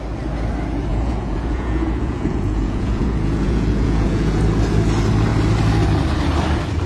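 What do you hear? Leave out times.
Vehicle engine running with a steady low rumble.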